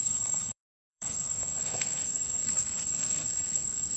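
Insects chirring in a steady high-pitched drone, broken by a brief total dropout about a second in.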